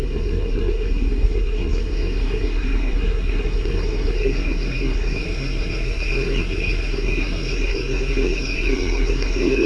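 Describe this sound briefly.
LINT 41 diesel railcar heard from the driver's cab: a steady low engine rumble with a constant hum as the train slows and stands at a station platform.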